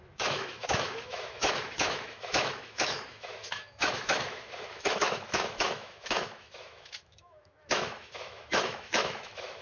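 A handgun firing rapidly, more than a dozen shots mostly in quick pairs (double taps), the first about half a second in. There is a short break in the firing about three-quarters of the way through, then three more shots.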